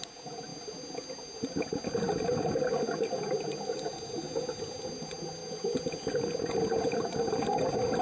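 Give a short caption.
Scuba diver's regulator underwater.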